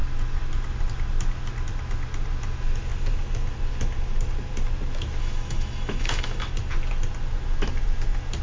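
Computer keyboard keys pressed repeatedly, a few light clicks a second, stepping a video forward frame by frame, with one louder click about six seconds in. A low steady hum runs underneath.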